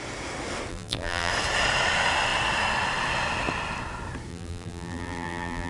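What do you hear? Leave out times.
A woman breathing audibly close to the microphone.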